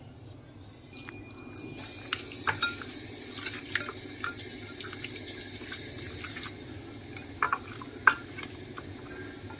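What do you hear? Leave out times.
Raw chicken pieces being mixed by hand with marinade in a glass bowl.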